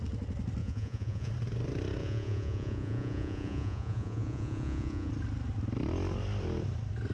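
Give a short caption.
Dirt-bike engines running and revving hard as the bikes climb a muddy track, their pitch rising and falling again and again over a steady low drone, with clatter and knocks mixed in.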